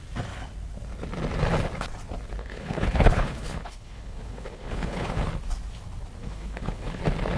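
A clump of reformed gym chalk mixed with cornstarch and baking soda squeezed and crumbled by hand: squeaky crunching in repeated bursts every second or so, the loudest about three seconds in.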